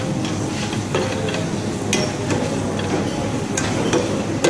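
Slotted plastic spatula knocking and scraping against a black frying pan as chicken fajita filling is stirred: irregular light clicks, several over a few seconds, over a steady hiss.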